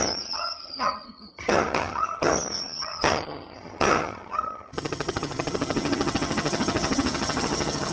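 Gunfire-like bangs: several sharp bangs, two of them followed by a falling high whistle. After them comes a long, fast rattle of rapid cracks, like a machine gun or a string of firecrackers, that lasts about four seconds and stops abruptly.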